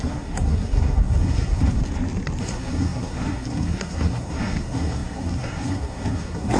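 Bicycle ride noise on a paved path: a steady low rumble of wind and tyres with light clicks and rattles, and one louder knock near the end.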